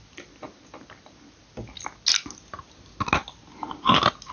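Bites crunching into a dry block of white Malomikhailovsky edible chalk, with chewing between them: faint small crackles at first, then a few sharp, crisp crunches in the second half. It bites easily.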